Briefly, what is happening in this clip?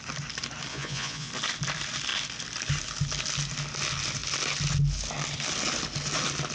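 Crinkling and crackling of a padded paper-and-plastic mailer as it is handled and opened by hand.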